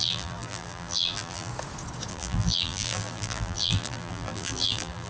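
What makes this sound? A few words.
bird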